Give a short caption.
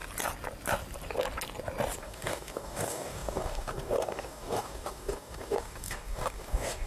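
Close-miked biting and chewing of spicy pounded chicken feet.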